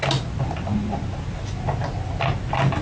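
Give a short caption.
Scattered clicks and light taps from a hand handling the insides of an opened VHS video recorder: its metal chassis, cables and circuit board. The taps come at an uneven pace.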